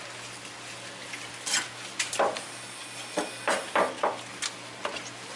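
Kitchen knife chopping red gurnard fillets on a plastic cutting board: about nine sharp knocks of the blade on the board, unevenly spaced, over a steady low hum.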